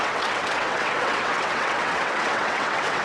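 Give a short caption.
Audience applauding steadily after a speech ends: many hands clapping together in a dense, even patter.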